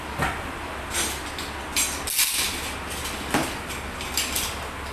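Handling noise of a cardboard amplifier box being opened: scattered light knocks, scrapes and rustles, with a few short sharp clicks spread through.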